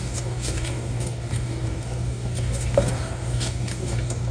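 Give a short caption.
Johnny cakes (rounds of flour dough) frying in a pan of vegetable oil: faint, steady bubbling sizzle with a few scattered small pops, over a steady low hum.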